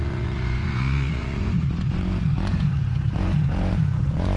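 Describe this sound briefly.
Small off-road engine revving up and down over and over while riding.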